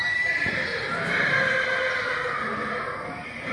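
A horse neighing: one long, wavering whinny, with a second call beginning near the end.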